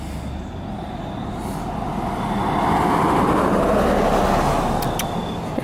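A vehicle driving past: its noise swells to a peak about halfway through and then fades away. Two short sharp clicks come near the end.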